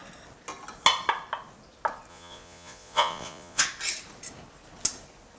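Metal clinks and knocks as canned tomatoes are emptied from a tin can into a stainless steel stockpot: about eight separate knocks at uneven intervals, a few with a short metallic ring.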